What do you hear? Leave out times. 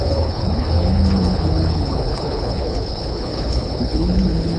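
Crickets chirring steadily in a high, even chorus, with faint short low tones now and then underneath.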